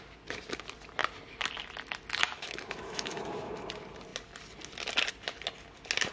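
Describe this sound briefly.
Small plastic parts bag from a brake rebuild kit crinkling and rustling in the hands as it is opened to get at a new circlip, with many irregular sharp crackles.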